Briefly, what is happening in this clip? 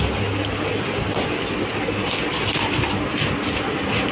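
Handling of a folded nylon umbrella and its paper wrapping: rustling with several short crinkles and clicks, over a low steady hum.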